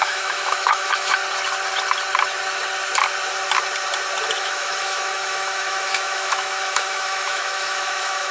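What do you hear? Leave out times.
Cordless drill driving screws into a wooden frame in short bursts, among sharp clicks and knocks of wood being handled, over a steady hum.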